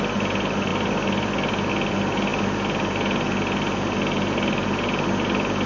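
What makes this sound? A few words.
vending machine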